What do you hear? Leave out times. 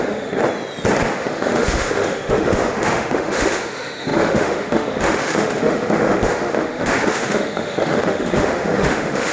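Many fireworks and firecrackers going off at once, a dense, continuous run of bangs and crackles with no let-up. A few faint falling whistles sound through it.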